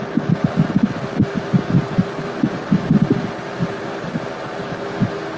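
Soft, irregular low thumps, several a second at times, over a steady low hum and hiss.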